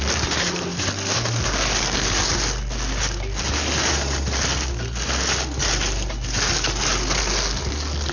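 Thin plastic wrapping crinkling and crumpling in irregular surges as it is handled and pulled off a new filter.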